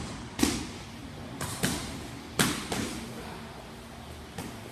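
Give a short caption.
Boxing gloves punching focus mitts in combinations: about ten sharp smacks at irregular intervals, several coming in quick one-two pairs.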